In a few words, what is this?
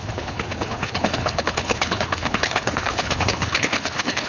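horse hooves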